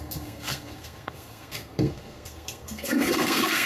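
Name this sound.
faucet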